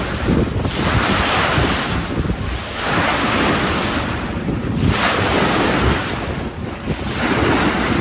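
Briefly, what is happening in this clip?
Wind buffeting the microphone in gusts over the rush of water along a moving ferry's hull.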